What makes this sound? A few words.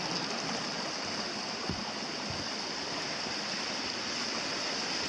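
stream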